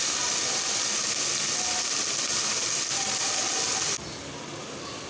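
Food sizzling in hot oil, a steady hiss with scattered sharp crackles. It drops suddenly to a quieter sizzle about four seconds in.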